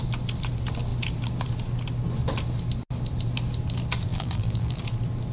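Computer keyboard keys tapping in irregular, scattered clicks over a steady low electrical hum. The audio cuts out for an instant about three seconds in.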